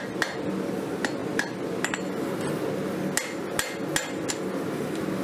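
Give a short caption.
Hand hammer striking red-hot steel on an anvil, forging a blade from a farrier's rasp.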